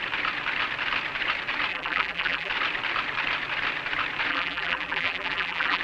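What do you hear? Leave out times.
Hot-metal typecasting machine running, a fast, dense, unbroken clatter as it casts individual letters and sets them out in lines of type.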